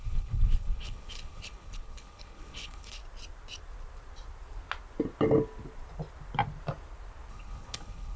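Y-shaped vegetable peeler scraping down a carrot in quick, even strokes, about four a second, then a few sharp knocks a couple of seconds later.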